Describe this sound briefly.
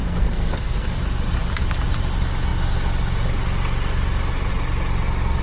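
Car engine hum and road noise heard inside a moving car, with low steady tones that shift a few times as it speeds up, and scattered light clicks and rattles.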